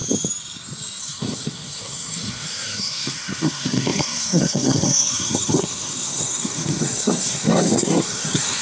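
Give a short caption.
Align T-Rex 550 electric RC helicopter spooling up and lifting off.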